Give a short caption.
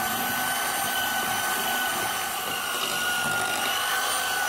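Electric hand mixer running with a steady motor whine as its beaters blend flour and baking powder into a cake batter, the pitch wavering slightly as the beaters work through the thickening mix.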